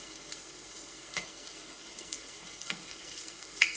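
Potato latkes frying in shallow oil in a skillet: a faint, steady sizzle with scattered crackles and pops, the sharpest near the end.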